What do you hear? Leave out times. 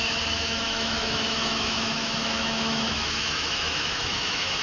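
Servo-driven hydraulic powder compacting press running through a pressing cycle.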